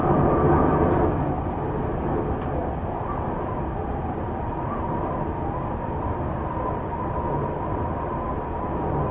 Midnight windstorm in Longyearbyen, Svalbard - Longyearbyen, Svalbard
Windstorm over Longyearbyen, Svalbard